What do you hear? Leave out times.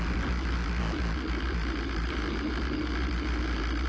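Wind rushing over the microphone of a bike-mounted camera on a fast road-bike descent, with a steady deep rumble from the rough road shaking the bike and camera mount.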